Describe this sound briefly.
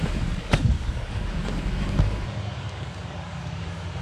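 Jeep Wrangler driving slowly over a rough forest trail.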